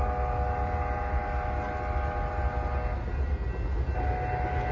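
Steam whistle of Canadian Pacific Kansas City steam locomotive 2816 sounding a chord in two blasts. The first lasts about three seconds; the second starts about a second later. A steady low rumble runs underneath.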